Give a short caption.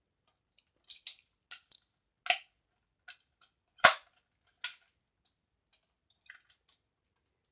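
Sharp clicks and clacks of a hard-plastic NERF blaster being handled and its attachments snapped on, scattered irregularly with short gaps, some coming in quick pairs.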